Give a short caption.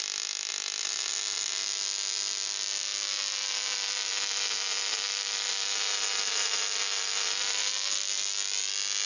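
Home-built Tesla coil firing successfully: a loud, continuous buzzing crackle of its sparks.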